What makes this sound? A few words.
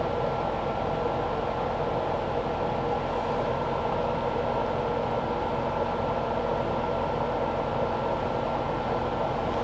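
background hum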